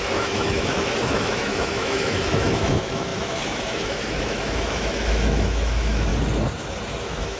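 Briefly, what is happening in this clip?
Heavy road-construction machinery working gravel.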